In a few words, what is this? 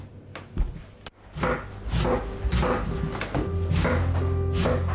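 grater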